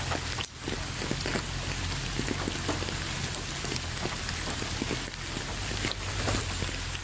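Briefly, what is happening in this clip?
Steady rain, a dense, even hiss of falling drops that dips for an instant a few times.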